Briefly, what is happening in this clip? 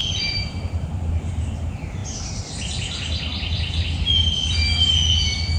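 Songbirds singing: short, high whistled notes in two bursts.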